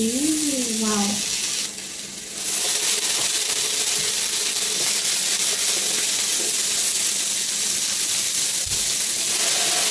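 Raw pork belly slices sizzling on a hot tabletop grill plate as they are laid down one after another, a steady hiss that gets louder about two and a half seconds in as more slices go on.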